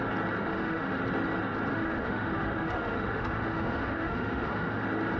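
Farm tractor running steadily under load as it pulls a field cultivator through the soil: a constant engine drone with a steady high whine.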